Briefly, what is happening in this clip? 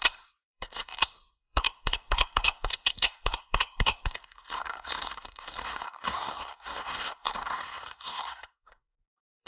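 Hard plastic toys handled by hand: scattered clicks and taps as a toy lemon is picked up and pulled apart into its two halves.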